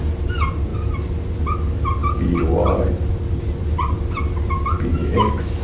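Dry-erase marker squeaking on a whiteboard as it writes, a string of short, high chirps in quick bursts.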